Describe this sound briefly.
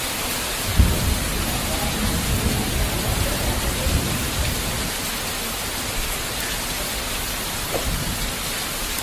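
Heavy rain falling steadily.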